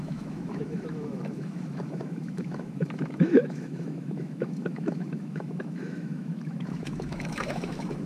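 A hooked carp splashing and thrashing at the surface as it is pulled to the bank on a pole rod, in scattered small splashes, with a longer burst of splashing in the shallows about seven and a half seconds in. A short vocal exclamation about three and a half seconds in.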